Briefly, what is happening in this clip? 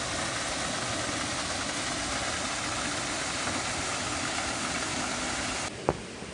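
Waterfall rushing over granite rock, a steady hiss of falling water.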